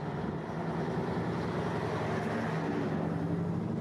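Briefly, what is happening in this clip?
Classic Scania V8 trucks running and driving past, with horns tooting among them.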